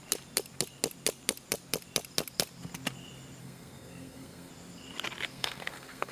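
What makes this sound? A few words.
hammer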